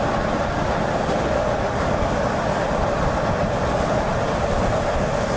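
Train running at speed, heard from on board: an even, unbroken rolling noise of wheels on rail.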